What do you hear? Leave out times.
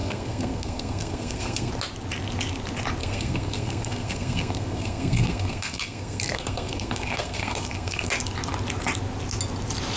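A cat crunching dry kibble and freeze-dried chicken, close up.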